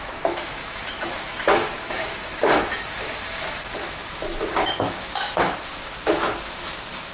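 Wooden spatula scraping and knocking against a nonstick frying pan as rice is stir-fried, with a faint sizzle beneath. The strokes come irregularly, with a sharper ringing clink about five and a half seconds in.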